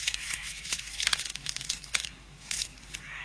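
Red squirrel tearing the scales off a conifer cone as it feeds: a quick, irregular run of dry cracks and crackles, giving way about two and a half seconds in to a steady soft hiss.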